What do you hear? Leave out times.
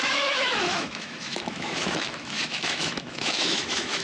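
Light rustling and crinkling of the tent's nylon rain fly with scattered small clicks.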